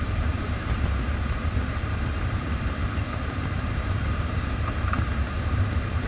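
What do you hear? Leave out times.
Steady flight-deck noise of a Boeing 747 in descent.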